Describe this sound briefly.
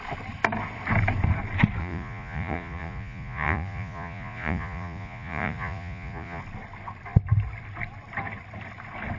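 Water rushing and splashing along the hull of a 29er skiff under sail, with wind noise and scattered sharp knocks on the boat.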